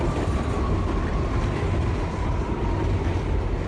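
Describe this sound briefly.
Inside a Bombardier R62A subway car as it runs and slows into a station: a steady rumble of wheels on rail with a faint whine falling in pitch.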